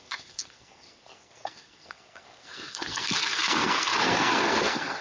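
Spaniel puppies bounding and splashing through shallow pond water. The splashing starts about two and a half seconds in and lasts a couple of seconds.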